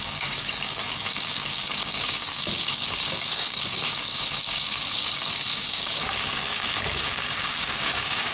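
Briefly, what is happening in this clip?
Minced garlic and ginger.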